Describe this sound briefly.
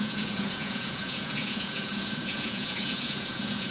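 Steady rushing hiss with a faint steady high tone and a low hum beneath it, unchanging throughout; no distinct handling sounds stand out.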